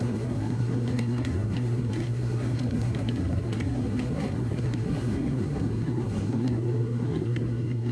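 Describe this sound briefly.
ATR 42-600's twin Pratt & Whitney PW127M turboprop engines and propellers at takeoff power, heard from inside the cabin during the takeoff roll and climb-out.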